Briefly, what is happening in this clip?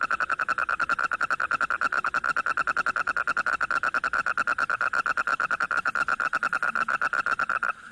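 Toad calling with its throat vocal sac fully inflated: one long, fast-pulsing trill held at a steady pitch.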